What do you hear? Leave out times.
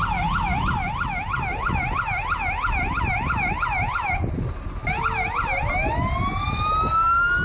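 Fire vehicles' sirens sounding as they drive past.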